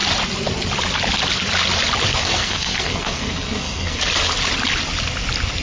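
Water splashing as a hooked largemouth bass thrashes at the surface in shallow water next to the bank, with a louder splash near the end, over a steady low rumble.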